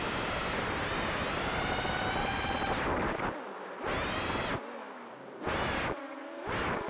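Emax RS2205 2300kV brushless motors and propellers of an FPV racing drone, heard close up from the drone itself, with a whine that rises and falls in pitch. A long full-throttle burst lasts about four seconds, then come three short throttle punches with a lower whine between them.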